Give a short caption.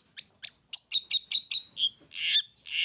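Long-tailed shrike (cendet) giving its 'ngetet' chatter: fast runs of sharp, high repeated notes.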